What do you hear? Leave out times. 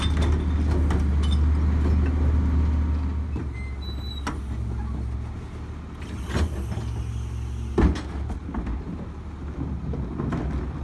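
Crane Carrier garbage truck's diesel engine running steadily behind a Leach rear-loader body while the tippers lift and dump carts, with scattered knocks and bangs of plastic carts against the hopper.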